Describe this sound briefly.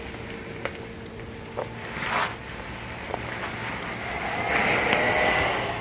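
Mostly quiet: faint rustling and handling noise with a few soft clicks, heard over a low steady hum.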